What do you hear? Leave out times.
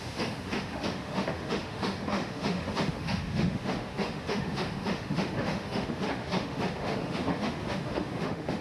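Steam-hauled heritage train heard from inside a carriage as it gets under way.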